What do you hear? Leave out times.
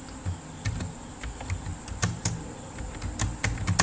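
Typing on a computer keyboard: a run of irregular key clicks as a short phrase is typed.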